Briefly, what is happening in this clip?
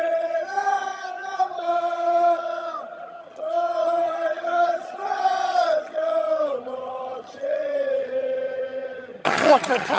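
A football crowd in the stands singing a chant together in long, drawn-out sung notes.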